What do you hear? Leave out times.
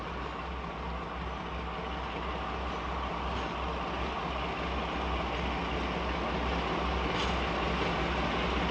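British Rail Class 42 Warship diesel-hydraulic locomotive D821 approaching with a passenger train, its engines droning with a low, steady pulse. The sound grows steadily louder as it nears.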